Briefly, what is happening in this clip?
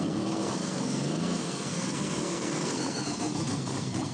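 Car engine idling with a pulsing, uneven beat, blipped up in several brief revs.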